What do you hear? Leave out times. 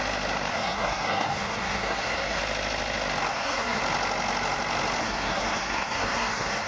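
Tractor engine running steadily, its note shifting slightly a few times.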